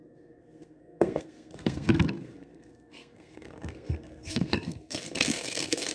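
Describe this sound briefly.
Scattered clicks and knocks as a plastic yogurt tub and other kitchen things are handled.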